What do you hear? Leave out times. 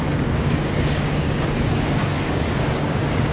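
Sawmill lumber chain conveyors and unscrambler running, a steady low machine hum under rattling chains, with boards knocking and clattering now and then.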